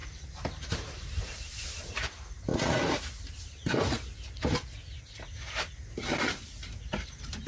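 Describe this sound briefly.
Dry rice-husk bedding rustling and scraping as it is scooped and pushed aside by hand, in irregular scuffs with a few louder scrapes.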